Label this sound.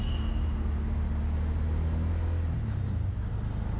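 auto-rickshaw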